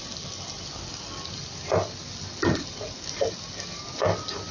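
Washed rice toasting in hot oil in a non-stick pan, a faint steady sizzle, while a wooden spoon stirs it. After about two seconds the spoon scrapes and knocks against the pan in several short strokes. The rice is at the second stage of toasting, when it starts to clump.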